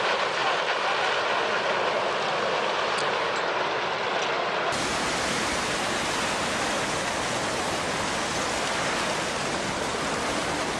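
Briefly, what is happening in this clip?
Tsunami floodwater rushing in a loud, steady, unbroken rush.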